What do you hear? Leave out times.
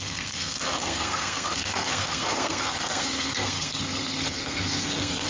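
Freshly added chopped onions frying and sizzling steadily in hot oil in a kadhai, with cumin and mustard seeds.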